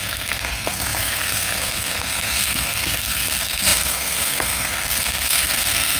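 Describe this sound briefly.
Meat frying in oil on a hot stainless steel griddle over a wood stove, a steady high sizzle that sets in suddenly as the first piece goes on and grows louder as more pieces are added, with a few sharp clicks of metal tongs.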